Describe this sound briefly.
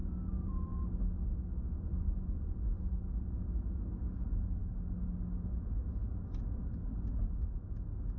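Road and engine noise inside a moving vehicle's cabin.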